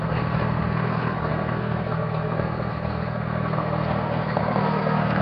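Steady low hum with a faint hiss: background room noise with no distinct events.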